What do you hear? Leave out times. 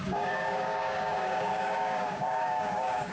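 Steam locomotive's chime whistle sounding several notes at once as the train passes.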